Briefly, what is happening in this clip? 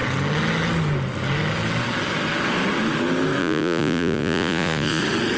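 Several demolition-derby minivans and small trucks revving hard, their engine notes rising and falling over one another, with occasional sharp crashes of the vehicles ramming each other.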